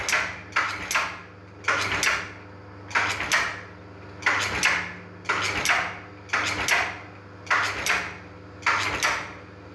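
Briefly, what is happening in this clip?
Brush tufting machine punching bristle tufts into a wooden brush block.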